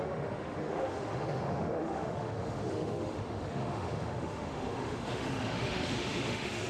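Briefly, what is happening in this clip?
Military aircraft engines during low passes overhead: jet noise and the drone of World War II propeller fighters, a P-51 Mustang and a twin-engine P-38 Lightning.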